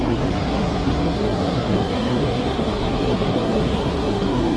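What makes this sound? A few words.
wind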